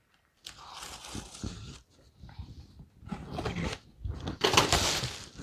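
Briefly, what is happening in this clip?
Packing tape on a large cardboard box being slit with a box cutter in a few scraping strokes.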